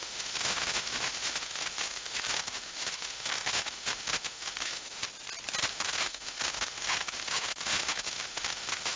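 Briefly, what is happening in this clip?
Hurricane wind and rain on an outdoor camera's microphone, heard as a dense, steady crackling hiss.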